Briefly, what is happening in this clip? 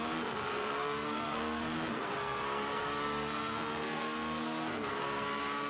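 Honda NSX GT500 race car's V6 engine at full throttle, heard from inside the cockpit, its pitch slowly climbing at high revs.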